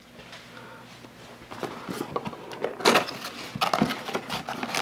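Cardboard box and packaging being handled, with irregular rustles, scrapes and taps that start about two seconds in after a quiet moment.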